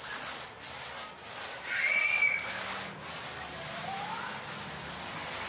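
Paint roller on an extension pole rolling waterproof coating paint up and down a plastered wall: a steady sticky hiss through each stroke, with the roller running low on paint. A short squeak comes about one and a half seconds in, and a rising squeak follows about a second and a half later.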